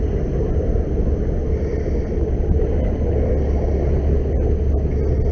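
Steady, loud roar of a jet of fire burning from a rail tank car training prop, mixed with the rush of a hose line's water stream being sprayed onto it.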